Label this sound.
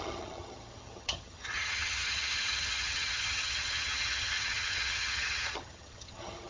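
e-cigarette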